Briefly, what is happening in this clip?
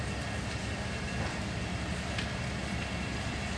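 Steady low rumble of fire apparatus engines running at a multi-alarm structure fire, with a few faint sharp pops.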